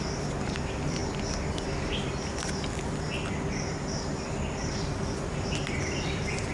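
A cricket chirping faintly and evenly, about three short high chirps a second, over a steady low hum of room tone, with a few small clicks of marker pens being handled.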